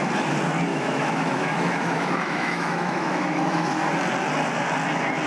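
Engines of a pack of speedway race cars racing around a dirt oval, many engines blending into one loud, steady drone.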